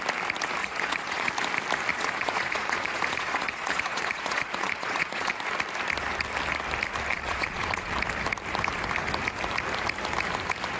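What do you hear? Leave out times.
Concert audience applauding steadily, a dense clatter of many hands, with sharp claps from close by standing out above the rest.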